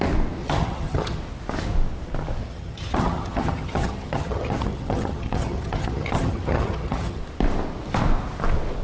Sound effects > Human sounds and actions
FEETHmn Walking Down Footsteps Stone Staircase Sneaker old building Vienna
Me walking down a stone staircase recorded by myself with Røde NTG5 + Zoom F3
Footsteps, Staircase, Stairs, Stone, Walk, Walking